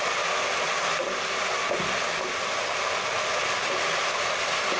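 Chopped onion, tomato and green chilli sizzling steadily in a little oil in a non-stick pan while being stirred with a wooden spatula, with a couple of light spatula taps about two seconds in.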